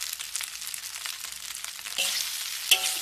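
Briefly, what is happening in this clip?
Fried rice sizzling in a wok while a metal spatula stirs and tosses it, with frequent sharp clinks and scrapes of the spatula against the wok.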